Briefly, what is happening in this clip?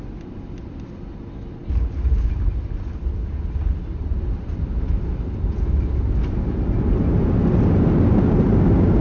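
Airbus A320-200 cabin noise on landing. Steady engine and airflow noise on short final.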